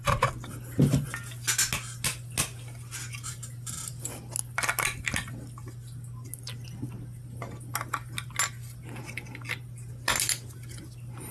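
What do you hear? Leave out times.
Small curved half-round chisel scraping and paring wood out of a pistol stock's trigger-guard inlet in short irregular strokes, the slow hand-inletting of the recess so the guard will seat.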